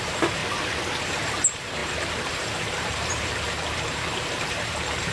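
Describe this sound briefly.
Carolina chickadees calling.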